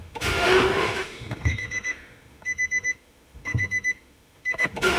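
Nissan car's in-cabin warning chime beeping in short rapid trains, about one train a second, with the ignition switched on and the battery boosted by a portable jump starter. A louder noise sets in right at the end as the engine is cranked.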